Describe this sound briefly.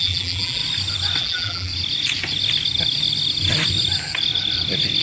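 Steady, pulsing trilling of crickets or similar night insects, in a high chorus. A few short clicks and knocks come through over it, from a plastic pipe being handled.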